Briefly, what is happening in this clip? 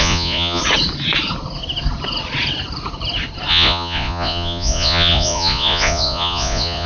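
Several birds chirping and calling.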